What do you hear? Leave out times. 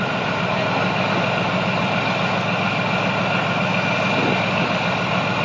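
Leopard 2SG main battle tank's V12 diesel engine idling steadily, with a steady high whine over the low engine note.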